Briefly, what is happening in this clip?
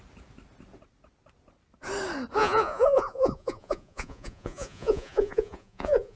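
A man sobbing uncontrollably.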